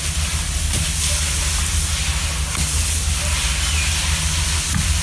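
A rake is dragged through a heap of cut grass and prunings, giving a faint rustling hiss and three sharp clicks, the loudest near the end. A low steady rumble runs underneath.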